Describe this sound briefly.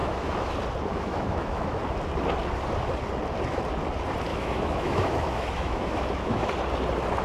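Sea waves washing against a concrete tetrapod breakwater, with wind on the microphone; the wash rises and falls in level.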